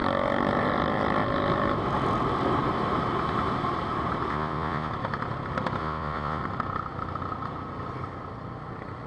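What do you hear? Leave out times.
Honda CBR600 F4i inline-four sport bike engine running under way at low speed, its revs rising and falling, with the engines of the quad bikes and motorcycles riding close alongside.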